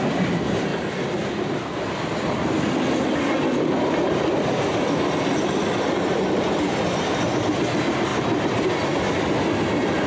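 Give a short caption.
Freight train cars rolling past close by.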